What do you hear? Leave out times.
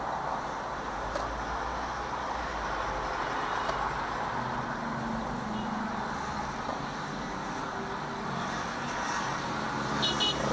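City road traffic heard from inside a car: steady engine and road noise.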